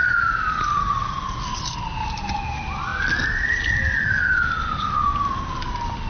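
Siren wailing in a repeating cycle. Each cycle rises quickly and then falls slowly, about every four seconds.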